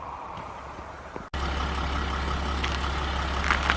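A vehicle's engine droning steadily and low, heard from inside a moving vehicle. It cuts in abruptly about one and a half seconds in, replacing a faint steady rush.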